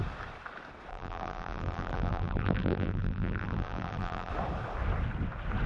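Wind buffeting a helmet-mounted camera's microphone during a ski descent, with the skis scraping and hissing on packed snow underneath. The rush dips briefly about half a second in, then returns.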